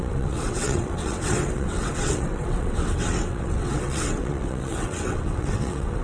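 A knife slicing an onion on a wooden cutting board: short rasping strokes, about one or two a second, at an uneven pace.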